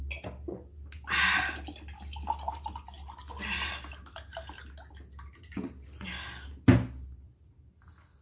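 Water being poured from a plastic bottle into a drinking glass in several splashing pours. A sharp knock comes about six and a half seconds in.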